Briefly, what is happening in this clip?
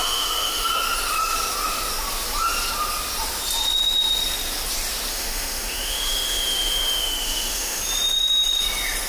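Forest ambience with several birds calling over a steady hiss.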